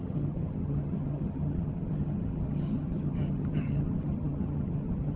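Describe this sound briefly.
Class 156 Sprinter diesel multiple unit moving through a station train shed, its engine and wheels making a dense rumble.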